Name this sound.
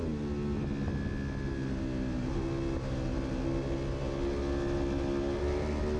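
motorcycle engine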